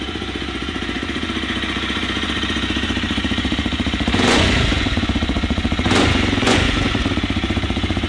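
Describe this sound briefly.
Honda CRF300L's single-cylinder four-stroke engine through a full FMF exhaust system, starting and settling into a steady idle.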